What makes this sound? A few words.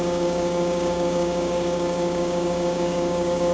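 diesel engine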